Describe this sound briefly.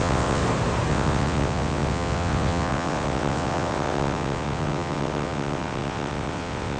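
Steady road traffic noise of vehicles passing and idling.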